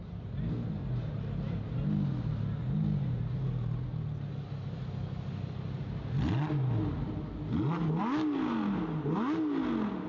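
A car engine idling and being revved: a few short blips early on, then three bigger revs, each rising and falling in pitch, with sharp pops around the peaks.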